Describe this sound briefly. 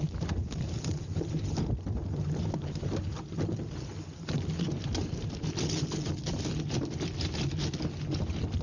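Wind buffeting the microphone: a steady low rumble with crackling gusts throughout.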